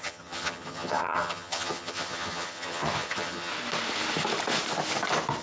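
Unboxing: cardboard box flaps handled and a plastic bag crinkling as a wrapped item is lifted out, with many scattered rustles and small knocks.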